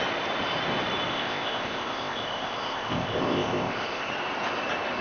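Boeing 777-200F freighter's twin GE90 turbofan engines during the landing roll-out: a steady jet rush with a thin high whine that slides slowly down in pitch as the aircraft slows.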